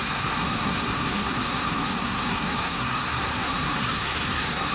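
Steady whir and hiss of small workbench fans, the fume extractor and hot air station running, with a low hum beneath.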